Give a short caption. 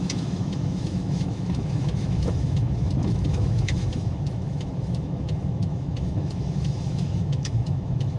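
Inside a moving car.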